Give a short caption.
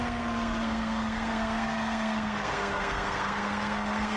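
Kawasaki ZX-10R's inline-four engine heard from on board at track speed. The engine note climbs under acceleration and drops through gear changes and braking several times, over steady wind rush.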